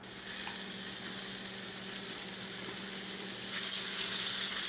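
Raw meatballs sizzling in hot fat as they are set into a cast-iron skillet to brown; the sizzle starts abruptly and grows louder a little under four seconds in.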